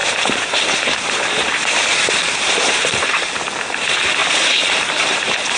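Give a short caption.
Footsteps walking through dry dead bracken and forest undergrowth: continuous rustling and crunching underfoot, with frequent small cracks and a few louder snaps of stems and twigs.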